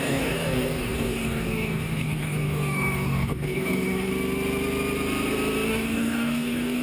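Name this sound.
race car engine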